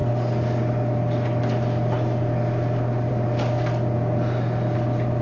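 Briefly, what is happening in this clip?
A steady room hum, a low drone with a higher tone above it, like ventilation or electrical hum. A few faint rustles and ticks of paper being handled come through it.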